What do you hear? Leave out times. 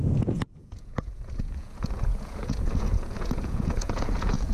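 Orbea Occam mountain bike ridden fast down a dirt singletrack: a continuous rumble of tyres and wind buffeting the microphone, with frequent sharp clicks and knocks as the bike rattles over bumps.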